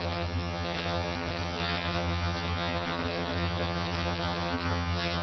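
Heavy rain and running water: rainwater gushing from a wall drain spout onto a wet tiled floor, a steady rush, with wind rumbling on the microphone.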